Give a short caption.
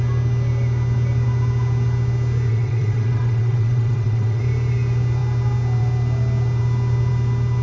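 Steady low electrical hum of a medical linear accelerator in a radiation treatment room.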